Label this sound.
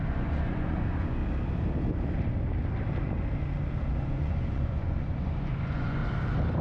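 motorcycle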